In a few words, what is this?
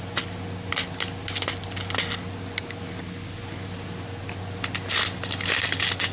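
plastic bag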